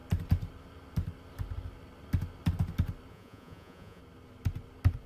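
Keystrokes on a computer keyboard: short clicks in small irregular bursts with pauses between, as a word is typed.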